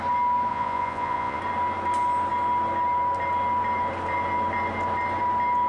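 UTA FrontRunner commuter train at close range: a steady mechanical running noise with a constant high whine throughout.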